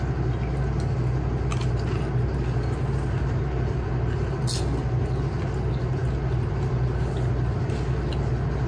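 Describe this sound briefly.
A steady low machine hum, with a few sharp little cracks and clicks as hollow gol gappa puris are broken open by hand and eaten.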